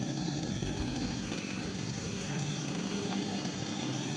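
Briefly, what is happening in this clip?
Gas chainsaw engine running hard.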